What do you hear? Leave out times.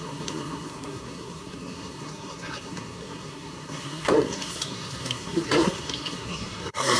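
Diesel engines of a bulldozer and dump trucks working.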